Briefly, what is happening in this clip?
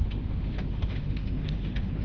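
Truck engine and road rumble heard inside the cab while driving, steady and deep, with occasional sharp clicks.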